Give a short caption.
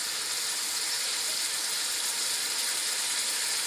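Mutton pieces frying in hot oil with onions and garlic in an aluminium pot.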